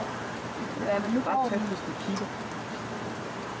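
A steady background hiss with a short, quiet human voice saying a word or two about a second in.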